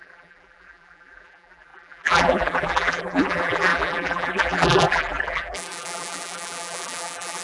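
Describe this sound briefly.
Running water, gurgling and splashing, heard in a series of short cuts: loud, choppy splashing stretches alternate with steady rushing water noise and one quieter pause.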